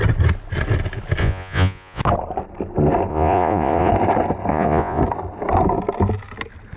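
Stones knocking and scraping in a creek, heard through a camera held underwater, with muffled churning water. Sharp clacks come in the first two seconds, then a denser rushing, grinding noise from about three seconds in.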